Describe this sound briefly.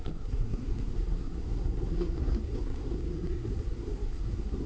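Car engine and road rumble heard from inside a moving taxi cab, steady, with the engine note shifting now and then.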